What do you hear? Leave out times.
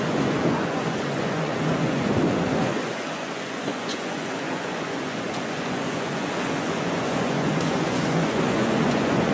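Strong wind buffeting the microphone over the wash of rough sea against the hulls, a steady noisy rush with a faint low hum underneath.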